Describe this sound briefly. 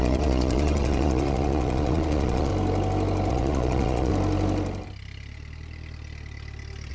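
Old tractor's engine running steadily.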